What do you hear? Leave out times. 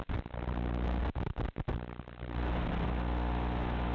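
Electric motor and propeller of an FPV aircraft at steady throttle, heard through its onboard microphone over the analog video link, with wind noise.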